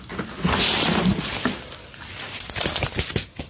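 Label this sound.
rooster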